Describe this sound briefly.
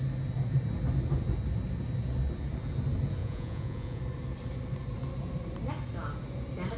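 Caltrain commuter train heard from inside a passenger car, pulling out of a station and picking up speed.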